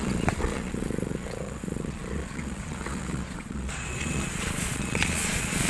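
Tortoiseshell cat purring faintly and steadily while in labour.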